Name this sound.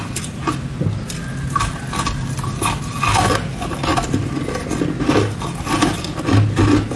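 ice chewing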